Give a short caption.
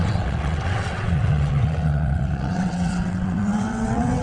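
Off-road race car engine running hard, its revs rising and falling over rough ground.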